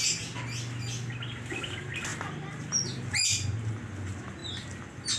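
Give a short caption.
Caged Oriental magpie-robin singing in short, scattered bursts of sharp whistled notes and quick chirps.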